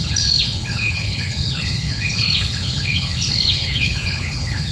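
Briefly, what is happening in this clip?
Outdoor ambience: a steady high insect drone with many short bird chirps and calls scattered over it, above a low steady rumble.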